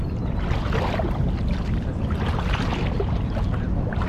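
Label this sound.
water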